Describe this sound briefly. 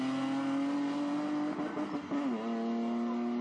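BMW E36 320i rally car's straight-six engine at high revs, its pitch climbing and dropping back with each upshift as it accelerates hard.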